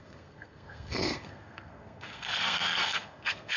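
Power drill driving 3-inch deck screws into white ash poles: one longer run of the motor, then several short stop-start bursts as the screw is driven home.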